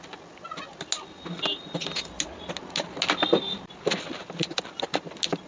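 Irregular sharp plastic clicks and snaps as the snap-fit housing of a Bluetooth neckband's control unit is pried open with a small metal tool, with a couple of brief high squeaks.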